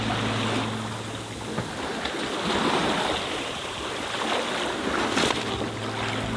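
Sea water rushing and splashing along the hull of a sailboat under sail, a steady wash with a single sharp knock about five and a half seconds in.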